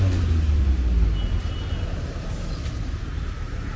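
A motor vehicle passing close by, its engine rumble strong at first and its pitch falling over the first second or two, then fading into steady background noise.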